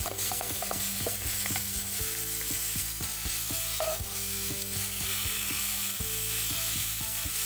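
Marinated chicken pieces sizzling in hot desi ghee in a pan, stirred and turned with a spatula that scrapes and knocks against the pan many times.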